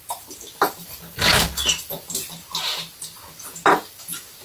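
Glass bottle handled over a glass jar: a few small clicks and a brief rustle, then one sharp glass clink just under four seconds in as the bottle's neck meets the jar's rim.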